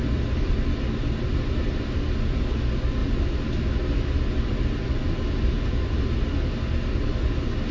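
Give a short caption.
Metrolink commuter train.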